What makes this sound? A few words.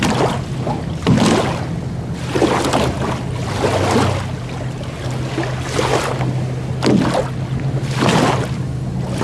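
waves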